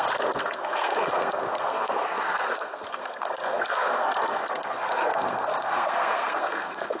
Valle del San Lorenzo, Italien - San Lorenzo al Mare - At the head of the groyne, under water recording with contact mic
Contact mic attached to a bottle, about 1m submerged, throwing pebbles into the water. Mono recording.
[Hi-MD-recorder Sony MZ-NH900, contact mic by Simon Bauer]
Costarainera IM, Italy, August 2015